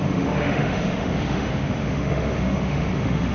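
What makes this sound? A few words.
jet engine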